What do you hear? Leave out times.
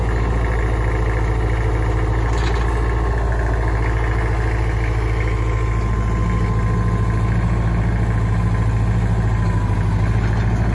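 Kubota tractor's diesel engine running steadily under load, working hard.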